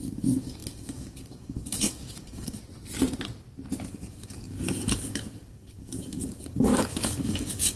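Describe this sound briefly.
Folded printer paper rustling and crinkling in short, irregular bursts as hands crease and slot together the units of a paper ninja star, with a few louder crackles along the way.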